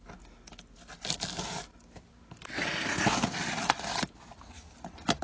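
A small blade slitting the packing tape along a cardboard box's seam: a short scratchy cutting stroke, then a longer, louder one from about two and a half seconds in.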